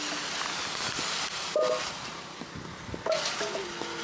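Mango tree leaves and branches rustling as long poles are pushed up into them: a steady high hiss, broken by two sharp knocks.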